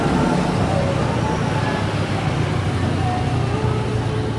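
Boeing 737-800 jet engines running at low power as the airliner rolls along the ground: a steady rumble with a faint whine.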